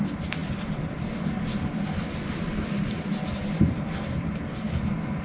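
Crochet hook working yarn in single crochet: soft, steady scratching and rustling as the hook pulls loops through the stitches, with one soft low bump partway through.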